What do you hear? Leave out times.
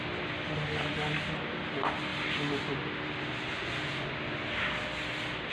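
Steady rough hiss of a handheld disinfectant fogger releasing thick smoke.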